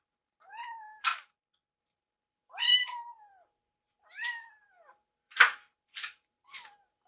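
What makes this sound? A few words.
kitten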